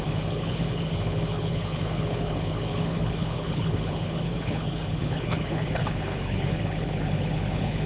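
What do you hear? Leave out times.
Log truck's diesel engine running steadily to drive the hydraulics of its self-loading crane as the grapple lifts logs off the trailer.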